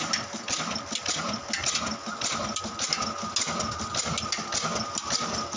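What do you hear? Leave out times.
Old black horizontal diesel engine running steadily with a fast, even clatter, driving a flat belt to a water pump over a well.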